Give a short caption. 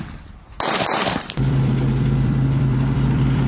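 Two bursts of automatic gunfire.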